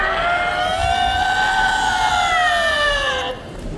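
A single long, high wailing note in a live free jazz improvisation, its pitch slowly rising and then falling before it stops shortly before the end; a lower held note fades out just after the start.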